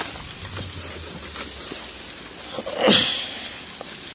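Wood fire crackling faintly under an iron kadai of onions and ginger-garlic paste dry-roasting without oil: a soft steady hiss with a few faint ticks, and a short breathy sound about three seconds in.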